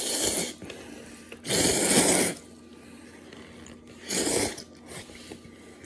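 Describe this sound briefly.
A person slurping saucy stir-fried instant noodles off chopsticks and chewing. There are four loud slurps.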